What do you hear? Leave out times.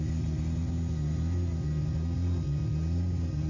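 Porsche 911 flat-six engine running at a steady moderate speed, cutting in abruptly, its pitch wavering gently up and down with small changes of throttle.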